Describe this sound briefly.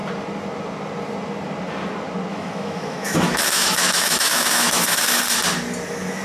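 Wire-feed (MIG) welder laying short tack welds on a sheet-metal electrics tray in a motorcycle frame.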